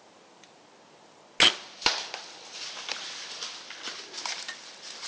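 A bow shot at a deer: the sharp crack of the bowstring's release, then about half a second later the smack of the arrow striking the buck. The buck then crashes away through brush and dry leaves for several seconds, the noise fading.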